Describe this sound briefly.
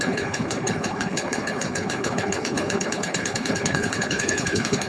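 Common-rail diesel injector test bench running.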